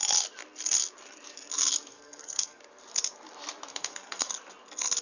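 A hand rummaging through a plastic bowl of small plastic toy figures and chips, giving sharp irregular bursts of rattling and crinkling, about seven in all.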